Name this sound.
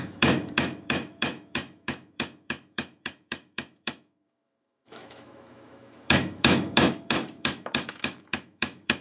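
hammering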